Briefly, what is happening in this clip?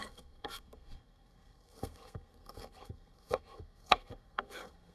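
Kitchen knife slicing an onion on a wooden cutting board.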